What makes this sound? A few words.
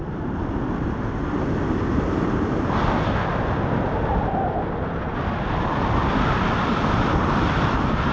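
wind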